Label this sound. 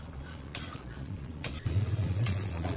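stirring wok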